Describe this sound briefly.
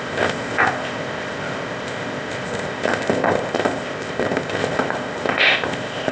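Crumbled mothball chunks being crushed and broken between fingers: irregular sharp crunches and crackles. Some come singly and some in quick clusters, with softer grainy crackling between them.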